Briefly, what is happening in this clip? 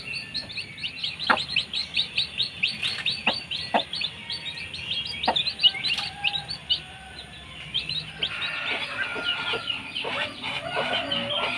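Backyard chickens clucking, over constant rapid, high-pitched bird chirping.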